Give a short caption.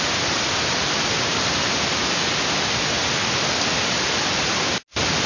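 Steady, even recording hiss with no other sound in it.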